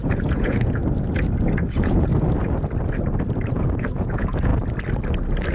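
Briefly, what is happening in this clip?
Water rushing and splashing along the hull and over the deck of an RC Laser model sailing yacht heeled hard in choppy water, with wind buffeting the deck-mounted microphone.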